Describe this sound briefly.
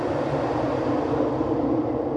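Inside a Toyota Vellfire's cabin while driving: a deep, loud rumble of engine and road noise with scattered light clicks and rattles.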